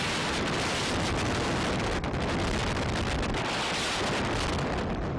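Strong storm wind blasting straight into a phone microphone: a loud, continuous rushing roar that covers everything else.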